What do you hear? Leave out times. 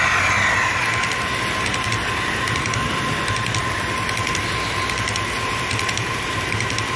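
HO-scale model train running on the track.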